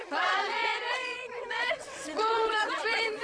Fisksätra, Svartkärrsstigen - Nuit de Walpurgis - Chants
Les filles chantent.
Stockholms län, Svealand, Sverige, 30 April, 21:44